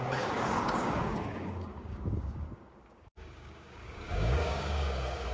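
Toyota GR Yaris turbocharged 1.6-litre three-cylinder engine with an Eventuri carbon intake: first the car drives past, loudest about half a second in and then fading away. After a sudden cut, the parked car is revved, its pitch rising sharply and falling back.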